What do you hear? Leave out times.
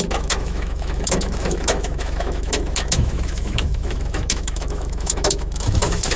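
Raindrops ticking irregularly on a car's windscreen and body over the car's steady low hum.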